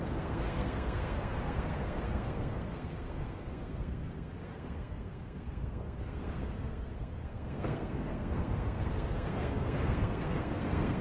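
Small Atlantic waves breaking and washing up a sandy beach, with wind buffeting the microphone. The surf swells near the start, eases off, and swells again about seven and a half seconds in.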